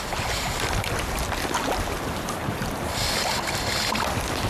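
Rippling river current and wind buffeting the microphone, a steady rushing with a low rumble, dotted with small splashes and clicks.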